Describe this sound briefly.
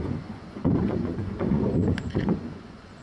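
Kayak paddle strokes pulling through the water, with splashing and knocks.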